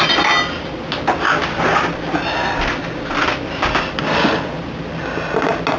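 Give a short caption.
Metal spoon scraping and digging into ice cream in a paper cup.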